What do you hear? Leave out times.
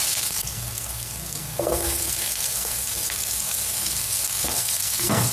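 Salmon balls being lifted out of a frying pan with a metal slotted spoon and a wooden spatula, the utensils clinking and scraping on the pan.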